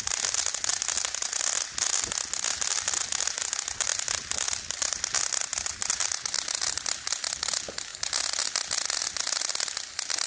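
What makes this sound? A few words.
firework fountain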